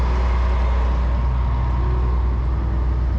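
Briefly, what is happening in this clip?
A fishing boat's engine running steadily as the boat cruises, with water rushing past the hull.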